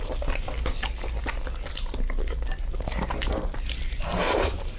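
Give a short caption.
Close-miked eating sounds: saucy noodles slurped from chopsticks and chewed, with irregular wet mouth clicks and smacks.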